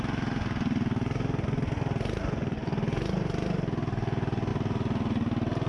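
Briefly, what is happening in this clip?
Mini bike's small engine running under throttle, its pitch rising and falling as the throttle is worked.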